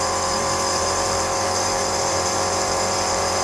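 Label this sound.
air compressor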